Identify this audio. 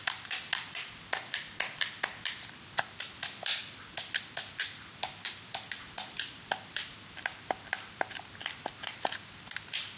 click buttons
button, click, hi-tech, press, short